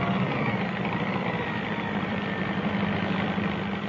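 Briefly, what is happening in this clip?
Aircraft engine noise, typical of jet aircraft: a steady drone.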